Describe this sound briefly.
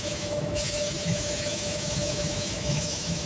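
Gravity-feed compressed-air spray gun hissing as it sprays blending solvent over fresh basecoat.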